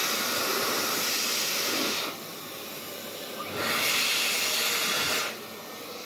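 Hokwang hand dryer blowing a strong, steady rush of air. The rush drops lower about two seconds in, comes back up about three and a half seconds in, and drops again near the end.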